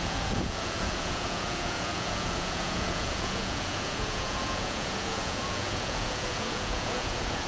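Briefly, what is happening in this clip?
Steady rushing roar of the Kjosfossen waterfall, with a few faint steady tones.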